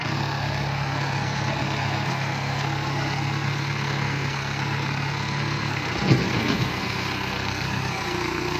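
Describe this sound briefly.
Bobcat B900 backhoe loader's diesel engine running at a steady, low speed.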